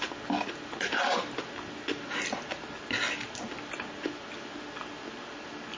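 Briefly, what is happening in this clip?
Close-miked eating sounds: chewing and slurping forkfuls of spaghetti in tomato sauce, in short irregular bursts.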